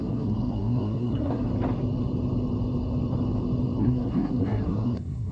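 Steady hum and whir of an electric fan running, with a few faint ticks. The sound drops away abruptly about five seconds in.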